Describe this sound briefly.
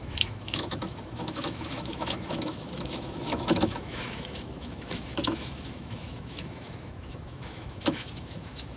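Electrical tape being peeled off the roll and wrapped around a wire joint: faint, irregular crackling and ticking.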